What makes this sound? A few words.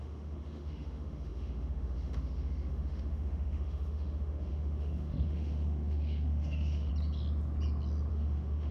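cat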